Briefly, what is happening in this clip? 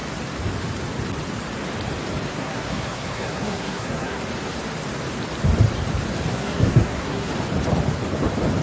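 Heavy rain falling steadily on concrete pavement, a dense hiss of drops splashing on the wet ground.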